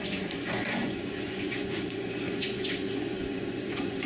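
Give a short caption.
Plastic clicks and clunks from a JVC TD-W354 double cassette deck as its eject buttons are pressed and the spring-loaded cassette doors pop open.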